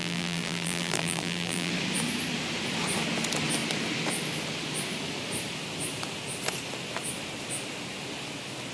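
Woodland ambience: a steady hiss with a short, high chirp repeated about twice a second, and a few faint clicks and rustles as cord is knotted onto the wooden ridge pole of a foil emergency-blanket shelter. A faint low hum fades out about halfway through.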